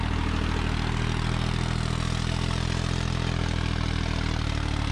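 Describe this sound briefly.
Farmtrac tractor's diesel engine running hard and steady while pulling a harrow.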